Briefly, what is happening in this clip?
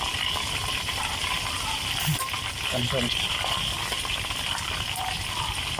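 Duck deep-frying in a wok of hot oil, a steady sizzle, with a few sharp clicks as metal tongs knock against the wok.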